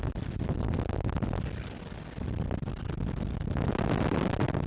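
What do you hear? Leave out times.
Wind rushing over the microphone of the camera mounted on a slingshot ride's capsule as it swings and tumbles, loud and surging in waves.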